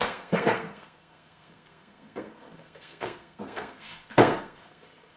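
A large plastic drink bottle knocking and clunking as it is tipped and handled on a wooden ledge: about eight short knocks over four seconds, the loudest near the end.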